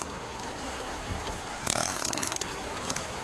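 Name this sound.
fly reel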